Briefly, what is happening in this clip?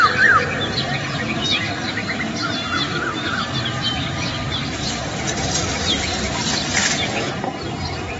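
A bird calling.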